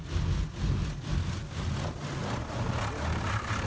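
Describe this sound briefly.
High-pressure rinse jets of an automatic car wash spraying water onto the car, heard from inside the cabin.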